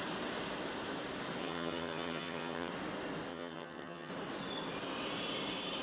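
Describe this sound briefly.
Wheels of a slow-moving, locomotive-hauled passenger train squealing shrilly on the rails, several high tones held and shifting in pitch, over a low rolling rumble.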